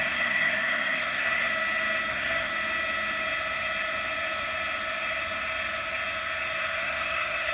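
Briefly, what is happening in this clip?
Two electric linear actuators driving a plywood TV lift down, their motors and gearing giving a steady whine as they retract.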